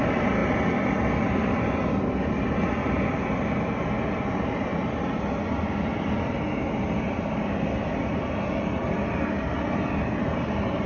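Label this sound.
gas torch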